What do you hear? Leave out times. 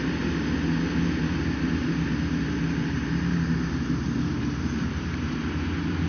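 Engine of a big Jacobson mower running steadily while mowing grass: a constant drone with a little variation in pitch.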